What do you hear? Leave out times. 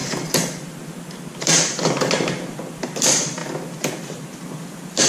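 PVC tube sliding and knocking in the metal leg tube of a Hobie kayak cart: scraping with about seven sharp clicks and knocks, as the spring snap pin is checked for locking in.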